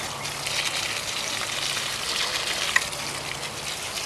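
Garden hose nozzle spraying water onto plants and straw mulch: a steady hiss of the spray landing, with one sharper click about three seconds in.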